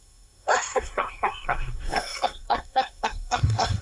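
A man laughing hard: after a short silence, a quick run of short laughs, about four a second.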